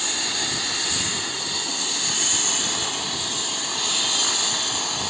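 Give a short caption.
Light turbine helicopter running on the ground with its main rotor turning.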